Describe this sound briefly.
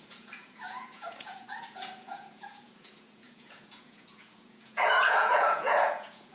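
Five-week-old red-nose pit bull puppies at a water bowl whimpering in a run of short high yips.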